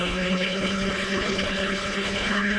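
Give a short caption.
Club100 kart's 115cc TKM two-stroke engine at racing speed, its pitch falling as the kart slows for corners and climbing again as it accelerates.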